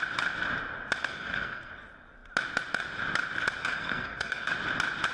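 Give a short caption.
Kalashnikov-type assault rifles firing at close range, many shots in quick succession.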